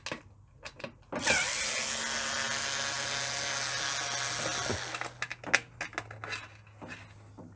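Electric screwdriver with a Torx T15 bit spinning out a screw from a Bosch dishwasher's lower front panel. It runs steadily for about three and a half seconds, starting about one and a half seconds in, with a whine that drops in pitch as it stops. Small clicks and taps from handling the tool and screws come before and after.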